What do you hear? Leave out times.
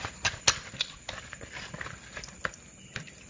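Wet slapping and irregular taps and knocks as hands rub and turn a slippery catfish against a plastic basin, scrubbing it with lime. A faint steady high whine runs underneath.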